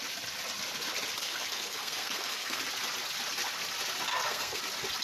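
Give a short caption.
Water gushing through the wheel chamber of a small watermill with a horizontal wooden water wheel.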